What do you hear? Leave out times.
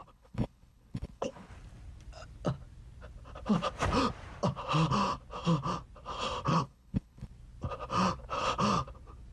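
A man's voice gasping and grunting with strain in short bursts, in several quick runs.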